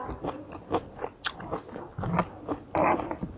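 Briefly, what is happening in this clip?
Close-miked chewing and biting of a spicy mixed-seafood salad with sweet corn, with many small clicks.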